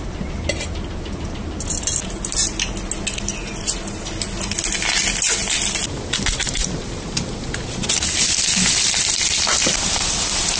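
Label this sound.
mixer grinder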